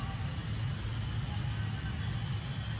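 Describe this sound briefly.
Steady low rumble of distant road traffic, with a few faint short high tones over it.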